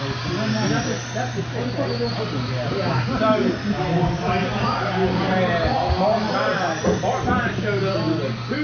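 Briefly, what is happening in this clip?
Pit-area background: several people talking over a steady low hum, with repeated short rising whines of electric RC cars on the track.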